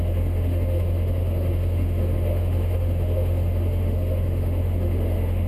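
A single-engine Cessna's piston engine and propeller running at steady power, heard from inside the cabin as a constant low drone.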